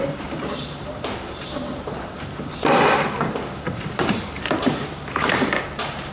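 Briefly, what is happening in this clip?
Plastic latches of a Peugeot 408's cabin air filter cover snapping loose as the cover is pried off.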